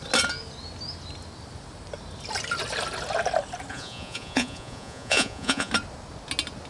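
A sharp metal clink as a camping kettle's lid is opened, then water poured from a bottle into the kettle for about a second, followed by several quick metal clinks as the lid is put back on.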